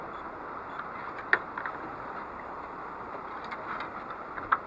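Steady hiss of wind and water on an open boat, with a few short clicks and taps scattered through it, the sharpest about one and a half seconds in.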